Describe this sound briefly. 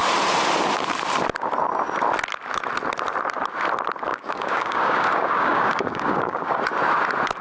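Thunderstorm wind and driving rain, a loud steady rushing hiss with many sharp taps and clicks scattered through it.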